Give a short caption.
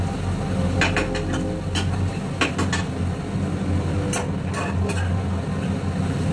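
Metal spatula scraping and clicking against a karahi as grated carrot is stirred and fried in ghee, with a steady sizzle and a low steady hum beneath. The carrot is being fried until its watery moisture cooks off.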